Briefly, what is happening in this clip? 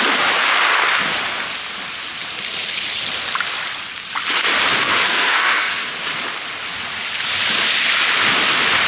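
Small sea waves breaking on a pebble beach and washing back over the stones.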